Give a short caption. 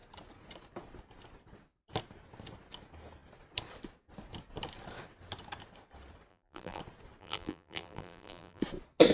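Plastic construction bricks clicking and clattering as they are handled and pressed together, in many short irregular clicks.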